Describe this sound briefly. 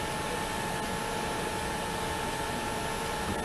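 A siren wailing, rising and slowly falling.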